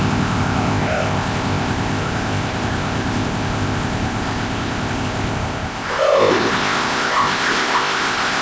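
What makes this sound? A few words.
tractor engine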